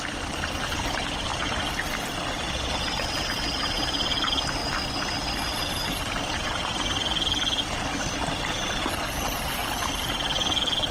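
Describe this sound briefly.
Night woodland ambience by a streamlet.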